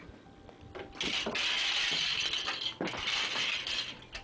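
Large plastic toy building blocks clattering and rattling as a toddler rummages through a pile of them, starting about a second in.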